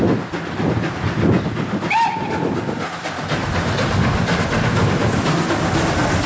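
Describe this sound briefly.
PKP Ol49 steam locomotive working hard as it pulls away with a passenger train, its exhaust chuffing in heavy beats.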